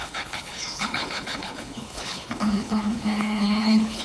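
A woman humming softly: a low, steady held note that starts about two and a half seconds in and carries on to the end, after some faint rustling.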